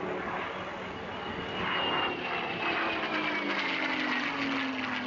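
Supermarine Spitfire's piston engine as the fighter flies past overhead. Its note gets louder about two seconds in, then falls slowly in pitch as the aircraft goes by.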